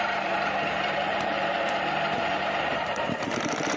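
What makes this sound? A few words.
sewing machine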